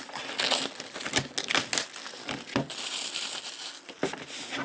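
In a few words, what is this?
shrink-wrap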